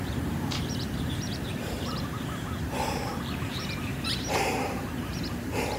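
Outdoor ambience with a low steady background rumble and small birds chirping, with a short trill in the middle. A person breathes hard a few times, catching his breath between sets of push-ups and burpees.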